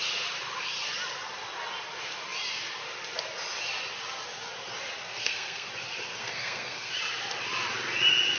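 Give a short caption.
Forest ambience: a steady high hiss with scattered short high-pitched calls and a few sharp clicks.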